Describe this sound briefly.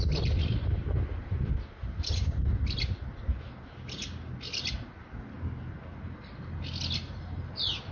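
Swallows twittering around their nest.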